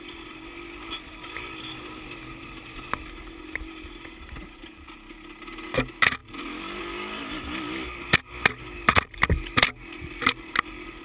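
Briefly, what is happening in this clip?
Dirt bike engine running steadily as the bike rides along a dirt trail.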